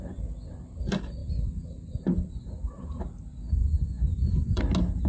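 Light clicks and scrapes of a spoon and fingers on ceramic plates as marinated dove meat is moved into flour and coated, a few separate taps at first and busier handling near the end, over a low steady rumble.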